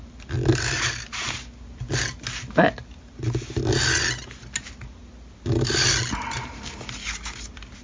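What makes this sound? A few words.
tape runner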